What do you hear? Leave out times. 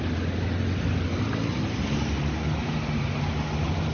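City street traffic: cars and motor scooters driving past, their engines rising and falling as each goes by, over a steady hum.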